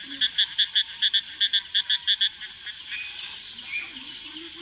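Frog calling in a fast, even series of short croaks, about five a second, which stops about halfway through.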